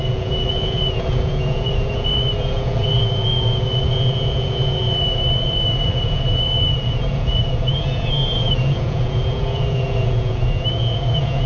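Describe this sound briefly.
Airflow rushing over a glider in flight, heard as a steady low rumble.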